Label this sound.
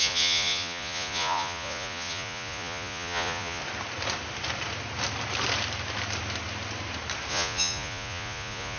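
cat eating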